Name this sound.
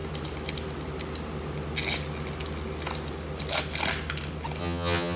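foil wrapper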